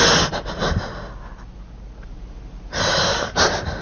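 A person sobbing in heavy, gasping breaths: two loud gasps about three seconds apart, each followed by a few shorter catches of breath, the sound of someone breaking down in tears.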